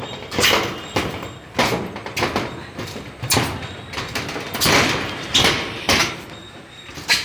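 Irregular knocks and bangs, one or two a second, each with a short ringing tail.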